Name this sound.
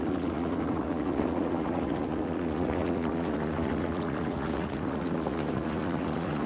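helicopter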